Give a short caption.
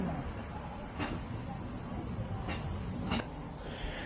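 Steady high-pitched insect chorus, with a few faint clicks scattered through it.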